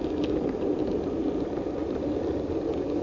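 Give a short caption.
Model diesel multiple unit running along the layout track: a steady motor and running hum.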